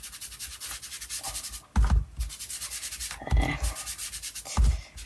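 Foam ink blending tool scrubbed over kraft cardstock in quick, even rubbing strokes as Distress Ink is worked onto the card. Three low thumps break in about two, three and a half, and five seconds in.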